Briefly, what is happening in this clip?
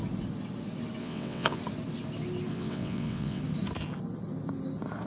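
Insects calling steadily in a high, even trill.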